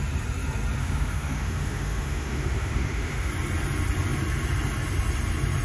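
A Paloma gas-table burner is running under a pressure cooker, making a steady low roar with a hiss over it. The hiss drops away near the end.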